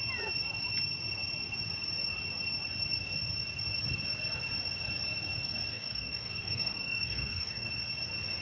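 Steady high-pitched insect drone, one unbroken whine with no pauses, over a low outdoor rumble. A brief falling squeak comes about half a second in.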